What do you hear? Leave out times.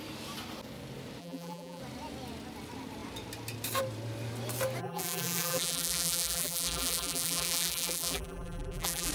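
Stick (shielded metal arc) welding on a cracked steel trailer axle.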